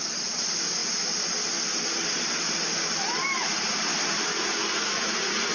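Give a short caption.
Tropical forest ambience.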